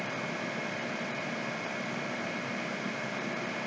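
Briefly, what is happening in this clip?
Steady background hiss with a faint, constant electrical hum, unchanging throughout, the noise floor of a desk microphone recording with no other sound.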